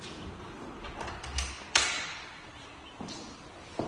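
A few faint, short taps and clicks over a quiet room hiss, the clearest about two seconds in.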